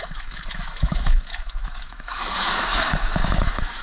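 Shallow seawater sloshing and splashing as hands scoop wet sand and tuatua clams from the seabed, with small clicks and knocks from the shells and the digging. A couple of low thumps come a bit over half a second in, and a longer burst of splashing follows about two and a half seconds in.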